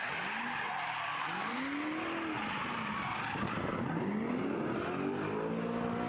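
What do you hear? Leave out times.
A drift car's engine revving up and down several times over loud, continuous tyre squeal and skidding.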